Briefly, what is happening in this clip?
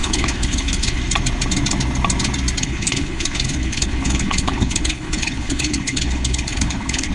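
Cessna 172S's Lycoming four-cylinder engine idling during the landing rollout, faint and muffled, over a steady low rumble and wind hiss, with scattered light clicks.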